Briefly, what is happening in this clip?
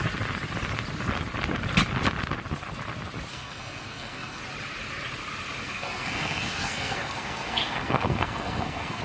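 Steady running noise of a sightseeing bus and the traffic around it, with wind buffeting the microphone.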